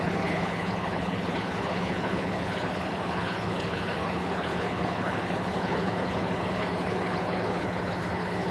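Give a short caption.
Paramotor engine and propeller droning steadily in flight.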